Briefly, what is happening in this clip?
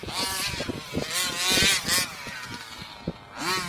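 1/5-scale Redcat XSC RC truck's small two-stroke gas engine, revving up and down again and again as the truck is driven around a dirt track, dropping back toward idle between bursts.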